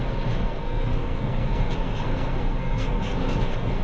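Renault Ares tractor running steadily while pulling a round baler through rapeseed straw, heard from inside the cab: an even mechanical drone with a thin steady whine and light scattered clicks.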